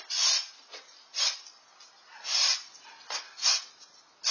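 Broom bristles sweeping a concrete patio: a series of short, brushing scrapes, about seven strokes at an uneven pace.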